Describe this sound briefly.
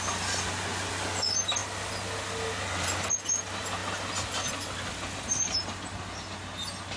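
Heavy diesel engine of earthmoving equipment running steadily under load.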